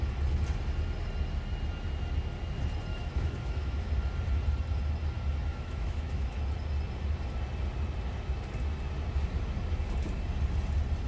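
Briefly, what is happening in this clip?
Cabin sound of a moving Scania Citywide LF CNG city bus: a steady low drone from its rear-mounted compressed-natural-gas engine and drivetrain, mixed with road and tyre noise. Scattered small interior rattles and clicks run through it.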